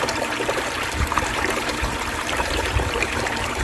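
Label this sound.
sluice water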